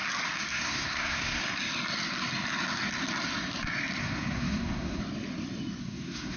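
Audience applauding, the clapping thinning out over the last couple of seconds, with one sharp crack about three and a half seconds in.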